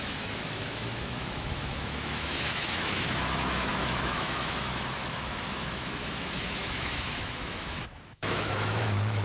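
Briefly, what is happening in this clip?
Road traffic on a wet street.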